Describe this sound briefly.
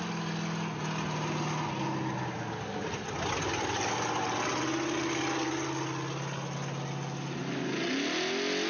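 Lifted mud bog truck's engine at full throttle.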